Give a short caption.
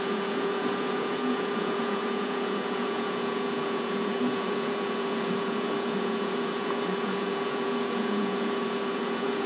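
Steady electrical hum and hiss made of several held tones.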